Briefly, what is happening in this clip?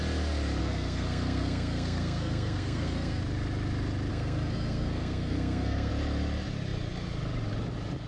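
Motorcycle engine running as the bike rides a rough gravel track.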